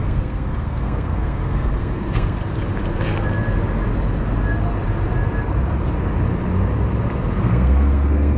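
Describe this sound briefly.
Road traffic noise: car engines running and idling around a slow-moving e-bike, under a constant low rumble.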